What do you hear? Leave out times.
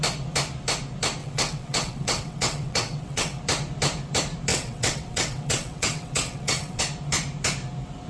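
Hand tool working metal on a tractor's split housing: one sharp knock.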